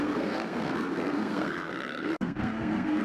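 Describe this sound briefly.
MX2 motocross bike engines racing, revving up and down as the riders work the throttle and gears, the pitch rising and falling again and again.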